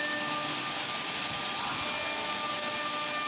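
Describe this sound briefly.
Jinan Quick UA-481 CNC router running: a steady rushing, vacuum-like noise with several steady whining tones over it.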